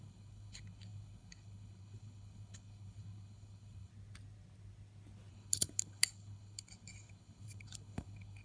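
Scissors cutting a plastic drinking straw: scattered light clicks, then a quick run of sharp snips about five and a half seconds in.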